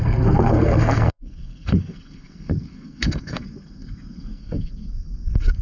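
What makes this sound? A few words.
kayak paddle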